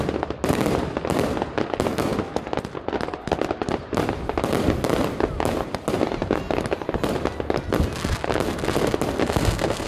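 Fireworks display: a rapid, unbroken string of bangs and crackles from bursting shells.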